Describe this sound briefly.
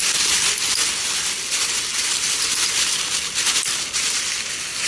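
Broken glass poured slowly from a plastic bag onto a tray: the bag crinkles faintly while glass shards rattle down.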